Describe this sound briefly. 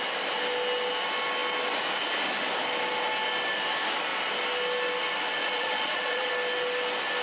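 Twin-screw extruder pelletizing line running: a steady machine whir with a few constant whining tones, from the line's motors and the centrifugal air blowers drying the plastic strands.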